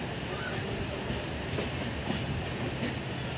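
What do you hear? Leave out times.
Passenger train of ICF coaches rolling past, a steady rumble of wheels on rails with a few sharp clicks over rail joints.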